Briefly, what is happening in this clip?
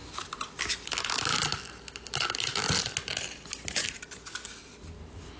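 Packaging of a Scentsy wax melt bar being handled and opened: a string of sharp clicks and crinkles.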